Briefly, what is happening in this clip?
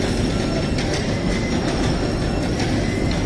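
Truck Loader 16P-DC belt conveyors running under load, a steady mechanical rumble of belts over rollers with a thin high whine, and a few light knocks as sacks ride the belts.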